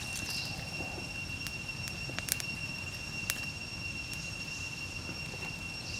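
A small wood fire crackling, with a few sharp pops about two to three and a half seconds in, under a steady high-pitched whine and a low, even rushing noise.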